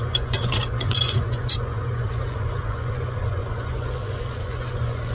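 A plastic scraper and resin vat scraping and clinking against a stainless-steel funnel as leftover resin is scraped off the vat into the bottle. A run of small clinks ends in one sharp clink about one and a half seconds in, over a steady low hum.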